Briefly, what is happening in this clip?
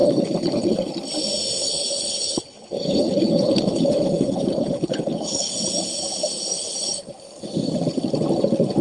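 Scuba diver breathing through a regulator underwater: a short hiss of each inhalation alternates with a longer rumble of exhaled bubbles, about seven breaths in a slow, even rhythm.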